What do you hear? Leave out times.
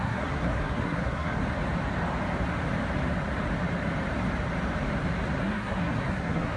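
Steady interior running noise inside the passenger cabin of an N700 series Shinkansen: a constant low rumble with an even rushing noise over it.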